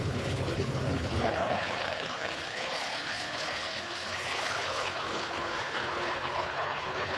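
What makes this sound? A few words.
car engine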